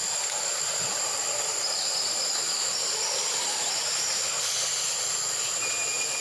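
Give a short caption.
Steady high-pitched drone of insects.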